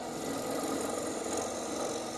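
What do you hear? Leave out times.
A gouge cutting into a spinning ambrosia maple bowl blank on a wood lathe: a continuous rough shearing of wood over the lathe motor's steady hum.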